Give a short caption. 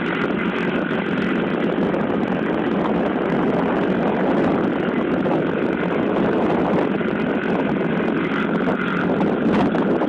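Small single-cylinder four-stroke pit bike engine running as the bike is ridden around.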